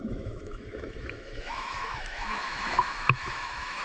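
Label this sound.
water splash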